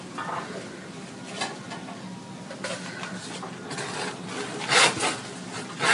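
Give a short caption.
Hand saw cutting through a tree's wood, in several bouts of rapid back-and-forth strokes with short pauses between.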